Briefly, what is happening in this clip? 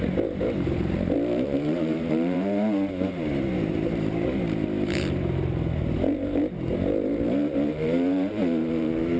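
Honda 250 four-stroke motocross bike's single-cylinder engine, ridden hard.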